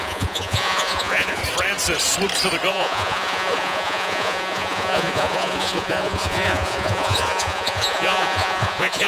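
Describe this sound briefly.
Arena crowd noise during live basketball play, many voices at once, with a basketball dribbling on the hardwood court.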